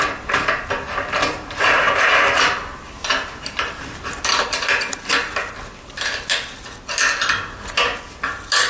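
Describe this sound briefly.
Open-end wrench clinking against the nut and threaded bolt of a steel machine stand's levelling foot as it is turned: scattered metal taps and clicks.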